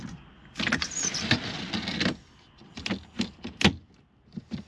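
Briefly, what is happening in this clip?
A motorhome window's cassette fly-screen blind being slid open by hand. It makes stretches of sliding noise broken by clicks and knocks.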